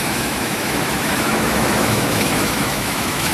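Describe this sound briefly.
Steady rush of water churning around a current-driven wooden water wheel as it lifts water in its buckets.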